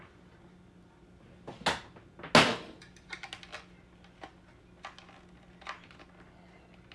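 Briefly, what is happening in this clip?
Kitchen utensils clattering.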